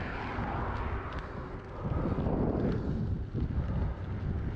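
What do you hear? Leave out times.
Wind buffeting the microphone of a camera on a moving mountain bike, a loud, gusting rush that rises and falls.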